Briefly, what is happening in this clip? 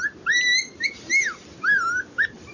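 Cockatiels chirping.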